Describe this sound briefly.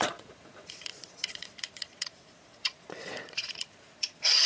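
Handling noise from a steel-geared 1/16 RC tank gearbox being pulled out of its foam packaging insert and turned in the hand: light clicks and rubbing.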